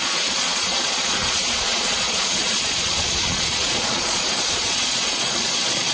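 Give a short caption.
Steam locomotive letting off steam.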